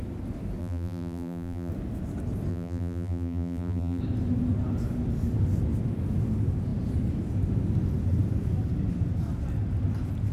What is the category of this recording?
Soundscapes > Indoors